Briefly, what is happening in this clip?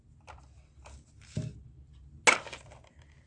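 Handling noises from a plastic bowl on a cloth-covered surface.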